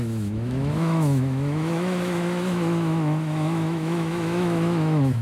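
Can-Am Maverick X3 side-by-side's turbocharged three-cylinder engine running hard with its tyres churning through mud. The pitch climbs about a second in, holds high, and drops sharply at the very end as the driver lets off.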